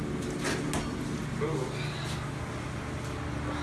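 A steady low mechanical hum with a faint steady tone in it, inside an elevator cab, with two light knocks in the first second.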